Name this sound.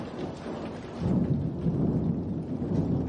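rumble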